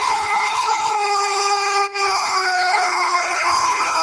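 One long, unbroken howl, a single voice held on one note that slowly sinks in pitch.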